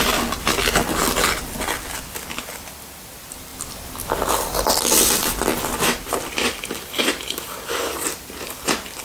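Close-miked eating sounds: crackling as a BeBe biscuit stick is scooped through the crisp toasted-marshmallow crust of a Nutella s'more dip, then a loud crunchy bite of the biscuit about four seconds in, followed by chewing.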